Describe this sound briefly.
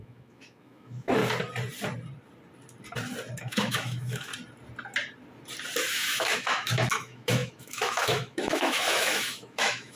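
Takeaway food packaging being handled on a desk: a brown paper bag rustling, and a plastic container and cardboard pizza boxes set down with scattered clicks and knocks.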